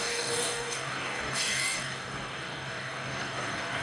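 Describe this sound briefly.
Railway wheels squealing on the rails in shrill, ringing bursts.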